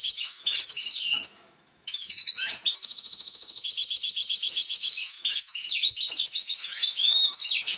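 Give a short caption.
European goldfinch singing: three long, high-pitched phrases of rapid trills and quick sweeping notes, separated by short pauses with a few single call notes.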